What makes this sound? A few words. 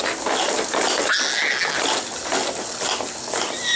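baby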